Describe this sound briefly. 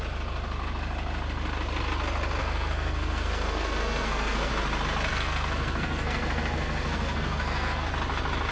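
Diesel engine of a small wheel loader running steadily, heard from the operator's seat.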